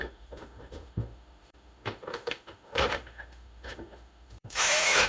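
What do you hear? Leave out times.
Scattered light plastic clicks and knocks as the robot vacuum's bottom cover and parts are handled and seated.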